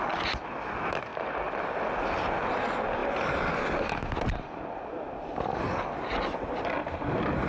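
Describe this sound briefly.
Ice hockey play heard close up from inside a goalie's mask: steady scraping of skate blades on the ice with several sharp clacks of sticks and puck striking sticks and goalie pads.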